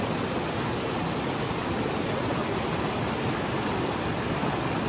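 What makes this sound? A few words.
river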